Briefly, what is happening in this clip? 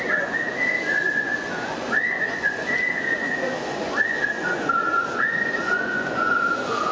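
A whistled tune, held notes joined by quick upward slides, over steady background noise.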